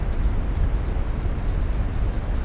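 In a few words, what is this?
computer mouse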